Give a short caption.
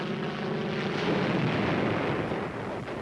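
Propeller plane with a radial piston engine flying past low.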